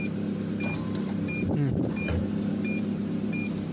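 Aftermarket reversing parking sensor buzzer beeping in short, evenly spaced tones, about two a second, over the steady idle of a Hyundai Santro's engine. The beeps warn of an obstacle close behind the reversing car. A brief, louder gliding sound comes about halfway through.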